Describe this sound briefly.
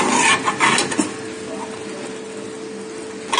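Metal spoons scraping and clinking against a metal pan while grated carrot is stirred in ghee and milk for carrot halwa.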